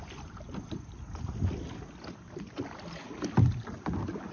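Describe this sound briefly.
Kayak paddling on the sea.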